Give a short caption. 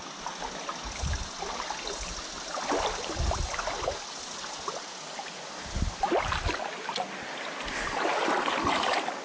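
A person wading through a shallow river: water sloshing and splashing around the legs with each uneven step, with a few dull low thumps along the way.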